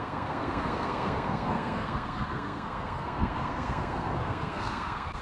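Steady outdoor road traffic noise, an even rush of passing cars with a brief louder moment midway.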